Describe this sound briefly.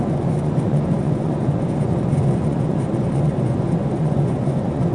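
Steady cabin drone of a Boeing 777 airliner in flight, heard inside the cabin by the window over the wing: engine and airflow noise as an even, unchanging rumble that is strongest in its deep range.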